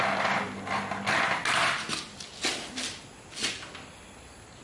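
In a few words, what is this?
handling noise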